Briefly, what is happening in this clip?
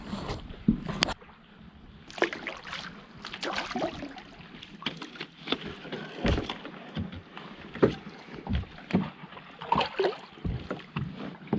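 Kayak paddling through a narrow, snag-filled creek: irregular paddle splashes and drips, broken by sharp knocks of the paddle against the hull.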